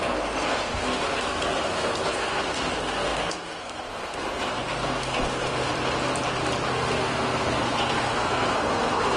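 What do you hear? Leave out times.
Steady rain falling on a steel drum and the yard.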